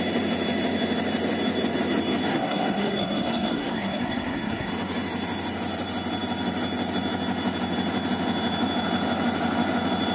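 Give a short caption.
Twin WDG4 (EMD GT46MAC) diesel-electric locomotives idling while standing, their 16-cylinder two-stroke 710 engines running steadily, with a steady high-pitched whine on top.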